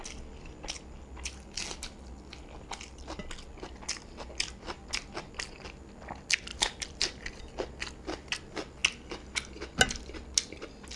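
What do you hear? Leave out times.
Close-miked eating of beef biryani by hand.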